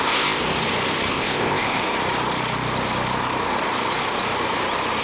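A formation of Eurocopter EC120 Colibri helicopters flying low and hovering: steady turbine and rotor noise with a low hum and a faint steady tone.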